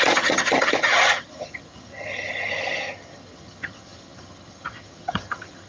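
A plastic bubble wand rattles and clicks quickly as it is worked in its tube of soap solution. Then a single breath of about a second is blown through the wand, making soap bubbles, and a few faint ticks follow.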